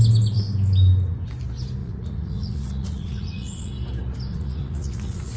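Small birds chirping briefly at the start, over a low rumble that lasts about a second and a half and then a steady low hum with quiet room noise.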